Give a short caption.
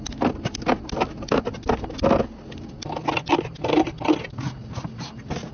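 Kitchen restocking handling: plastic packaging crinkling, dry food pouring into clear plastic canisters, and lids and containers clicking and knocking.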